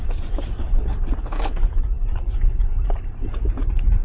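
Small towboat under way with a cabin cruiser in tow: a steady low rumble of motor and wind, with scattered small knocks and scrapes from the tow line being handled on the stern.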